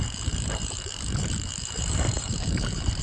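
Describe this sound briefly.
Fly reel's click-and-pawl drag buzzing steadily as a hooked salmon runs and pulls line off the reel, over a low rumbling noise.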